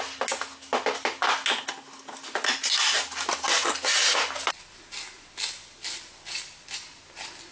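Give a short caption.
Plastic tool-case parts and metal fittings being handled.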